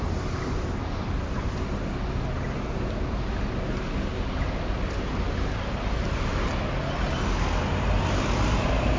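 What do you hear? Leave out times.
Steady traffic noise of a busy city street.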